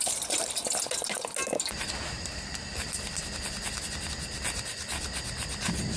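Water poured from a plastic bottle into an aluminium camping pot, splashing and clinking for about two seconds. A few light clicks follow as the portable gas canister stove's control is worked.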